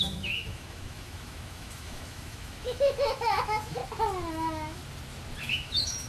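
Sound-design outro: a steady rain-like hiss, with short high chirps near the start and near the end. About two and a half to four and a half seconds in comes a babbling, voice-like run of falling-pitched sounds.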